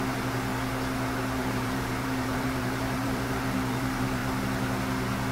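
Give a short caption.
Steady low hum with several held tones under an even hiss: the constant background noise of the recording, like a computer fan or electrical hum picked up by the microphone.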